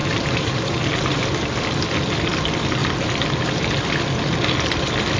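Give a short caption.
Salmon fillets sizzling steadily as they fry in oil in a pan, with many small pops and crackles.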